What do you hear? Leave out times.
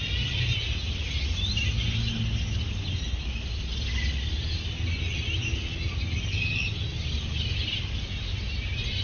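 A roosting colony of grey-headed flying foxes calling: a dense, continuous chorus of many overlapping high-pitched squeaks and chatter, over a steady low rumble.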